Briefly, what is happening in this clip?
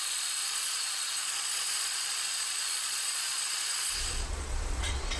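Small electric disc sander running with a steady high whine and a low motor hum as a lure-mould block is pressed flat against the spinning disc.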